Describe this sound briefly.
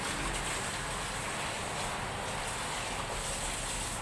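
Kitchen tap water running steadily into a stainless steel sink while something is rinsed under it.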